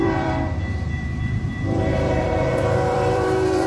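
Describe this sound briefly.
Diesel locomotive horn sounding in several blasts as the freight train comes up to the crossing.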